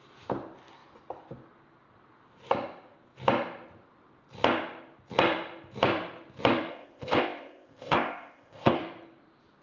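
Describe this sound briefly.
Kitchen knife cutting an onion and knocking on a wooden cutting board.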